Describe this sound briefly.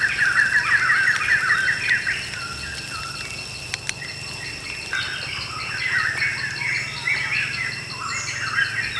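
Birds chirping in quick runs of short repeated calls, over a faint steady high-pitched whine.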